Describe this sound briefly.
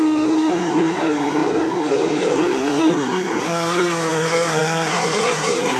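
Big-block V8 of a Chevrolet square-body pulling truck held at full throttle while dragging the pulling sled.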